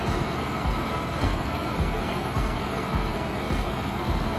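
Combination sewer cleaning and vacuum truck running at work: a steady, loud mechanical noise from its engine and machinery, with an uneven low rumble underneath.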